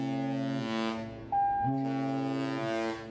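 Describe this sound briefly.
Cruise ship's horn blowing a deep chord.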